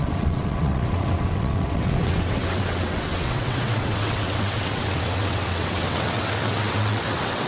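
Bass boat's outboard motor running at speed with a steady low drone, under a loud rush of wake water and wind on the microphone. The engine note shifts about three and a half seconds in.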